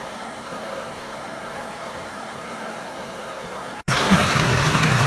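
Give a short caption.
Stream water flowing over stones, steady and fairly quiet.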